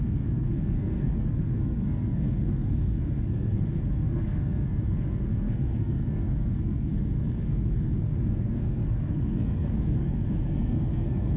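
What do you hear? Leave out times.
Cabin noise inside a Boeing 777-200ER climbing out after takeoff: the steady, deep rumble of its Rolls-Royce Trent 892 engines at climb power mixed with airflow over the fuselage.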